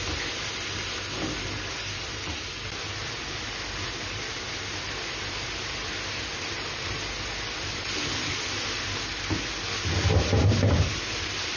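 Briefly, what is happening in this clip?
Chicken frying in oil on a tawa.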